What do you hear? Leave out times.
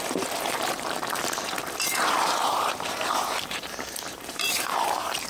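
Marinated Bombay duck pieces sliding into simmering masala in a metal wok, sizzling, while a metal spatula scrapes and clinks against the wok.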